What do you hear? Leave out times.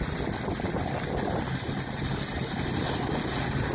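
Wind buffeting the microphone over the low, distant engine rumble of off-road SUVs climbing a slope.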